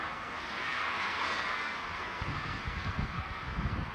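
Boeing 787-8 airliner's jet engines running as it flares to land, a steady hissing jet noise. From about halfway in, wind buffets the microphone with irregular low rumbling gusts.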